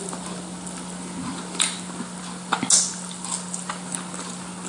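A person quietly chewing food, with a few short clicks and smacks about one and a half and two and a half seconds in, over a steady low hum.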